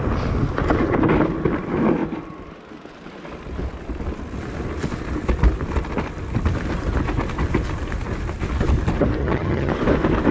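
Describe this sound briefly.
Propain Ekano electric mountain bike riding along a dirt trail: tyres rolling and crunching over the ground, with a constant rattle and many small knocks from the bike over bumps.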